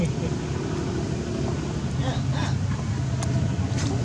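Steady low rumble of a running motor vehicle engine, with faint distant voices over it.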